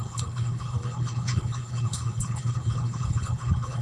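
A person drinking water from a glass, with a few faint clicks, over a steady low hum.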